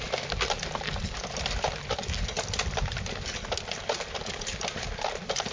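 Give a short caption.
Footsteps of a crowd walking on a sandy gravel track: a dense, irregular run of short crunches and knocks.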